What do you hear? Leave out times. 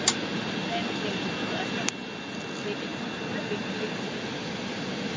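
Cabin noise inside an Embraer 170 taxiing: the steady rumble of its General Electric CF34-8E engines at taxi power.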